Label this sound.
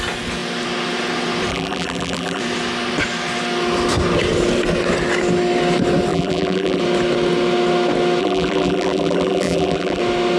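arc welder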